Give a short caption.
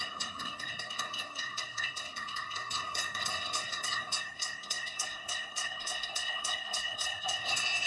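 Mechanical level-crossing bells at Dutch railway crossings ringing, a rapid, even run of hammer strikes with the bells' ringing tones held over them. The tone mix changes abruptly a few times as one crossing's bell gives way to another's.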